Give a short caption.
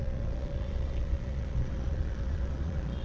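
Portable electric high-pressure washer switched on: its motor and pump start at once and run with a steady hum over a loud low rumble.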